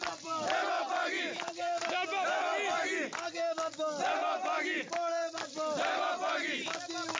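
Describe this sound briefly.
A crowd of men loudly shouting a devotional chant together, with many voices overlapping and no pauses.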